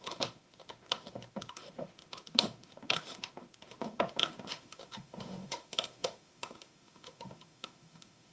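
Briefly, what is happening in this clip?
Rubber bands being looped up the pegs of a plastic Rainbow Loom by hand.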